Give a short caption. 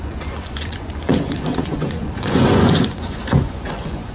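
Plastic plug trays and their cardboard shipping box being handled.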